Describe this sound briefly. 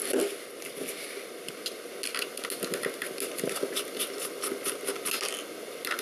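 Small screwdriver clicking and scraping in screws on a Lomo LC-A film camera's body, with hands handling the camera.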